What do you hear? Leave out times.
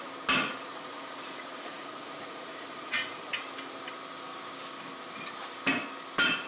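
Hammer blows on metal, ringing sharply in quick runs of four or five strikes over a steady mechanical hum.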